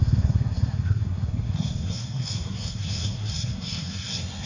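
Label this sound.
vehicle engine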